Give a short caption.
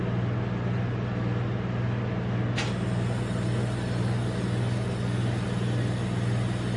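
Steady low hum of a rolled-ice-cream machine's refrigeration unit running under its cold steel plate.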